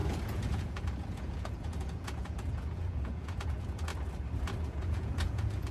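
Van rolling slowly along a gravel road, heard from inside the cab: a steady low rumble with scattered crackles and pops of gravel under the tyres.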